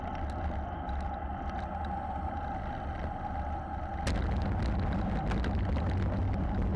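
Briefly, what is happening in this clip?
Wind rushing over the microphone of a camera carried at racing speed in a bunch of road cyclists, mixed with the noise of tyres on asphalt: a steady rush with a hum.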